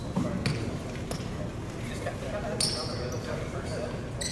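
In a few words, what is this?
sneaker squeak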